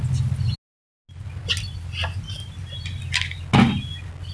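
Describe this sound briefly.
Stunt scooter landing on a concrete path during tailwhips on flat ground.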